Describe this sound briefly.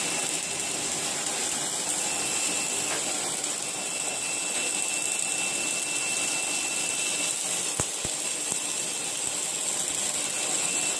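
Automatic submerged arc welding machine running along a steel beam: a steady hiss with a thin high whine that drops in and out.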